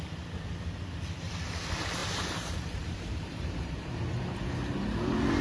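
Fishing boat's outboard motor running as the boat is driven up onto its trailer, with wind buffeting the microphone. About five seconds in, a higher engine note joins briefly, as when the motor is throttled up to push the hull onto the trailer.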